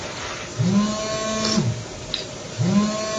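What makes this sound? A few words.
buzz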